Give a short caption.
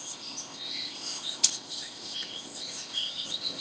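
Juvenile orange-breasted buntings giving many short, high chirps, with occasional wing flutters and sharp knocks as the birds flit between perch and cage bars.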